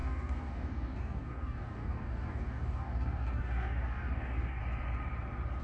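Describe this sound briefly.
Distant LORAM rail grinder train approaching.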